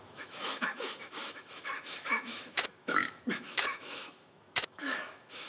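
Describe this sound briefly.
A man burping again and again after gulping down a 500 ml cola: a string of short, irregular belches.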